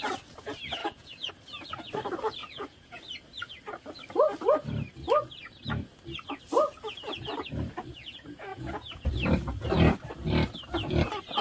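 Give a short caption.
Chickens clucking as they feed, with quick taps of pecking at scattered grain.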